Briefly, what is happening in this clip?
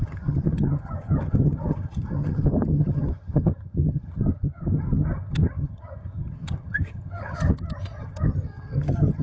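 Footsteps crunching on a gravel track while walking, irregular and continuous, with a few brief pauses.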